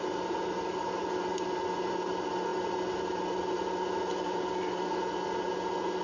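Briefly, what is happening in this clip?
Hot-air popcorn maker running: its blower fan and motor give a steady whirring hum with a rush of air, heating before any kernels pop.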